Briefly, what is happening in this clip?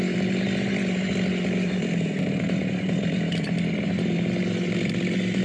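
Two-stroke chainsaw running hard as it cuts into coconut palm trunks, its engine note steady for long stretches.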